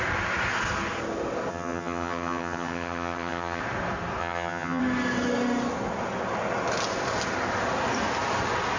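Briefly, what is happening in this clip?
Continuous road traffic noise.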